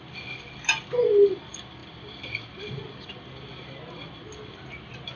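Dry noodle sticks sliding and scraping over a metal platter as they are pushed into a pot, with faint light clinks and one sharp click about a second in.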